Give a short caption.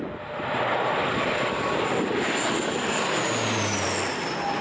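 De Havilland Canada Dash 8 turboprop airliner passing low directly overhead on landing approach: steady engine and propeller noise.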